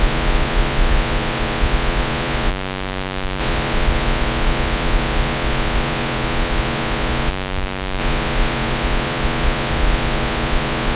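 Steady electrical mains hum with a buzzy edge and a constant background hiss, unchanging throughout.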